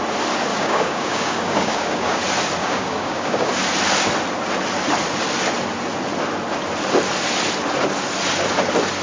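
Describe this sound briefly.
A small boat's motor running steadily under way, with water rushing past the hull and wind buffeting the microphone.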